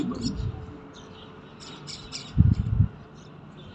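Small birds chirping repeatedly in short, high notes. There are brief low sounds at the start and again about two and a half seconds in.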